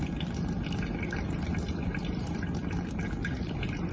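Thin jet of water from a lab tap arcing through the air and landing, a steady run of small splashes and drips.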